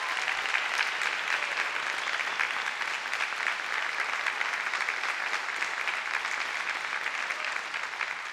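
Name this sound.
applause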